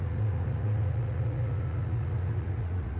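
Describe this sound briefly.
Snobear tracked ice-fishing vehicle driving across the ice, heard from inside the cabin.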